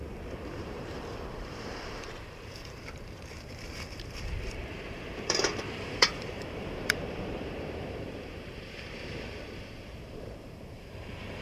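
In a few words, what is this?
ocean surf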